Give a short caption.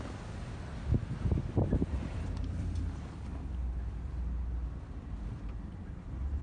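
Low steady rumble inside a GMC vehicle's cabin while it is driven.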